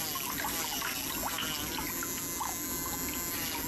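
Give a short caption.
Electric nail file (e-file) with a cone-shaped bit filing a big toenail: a steady high motor whine that wavers in pitch.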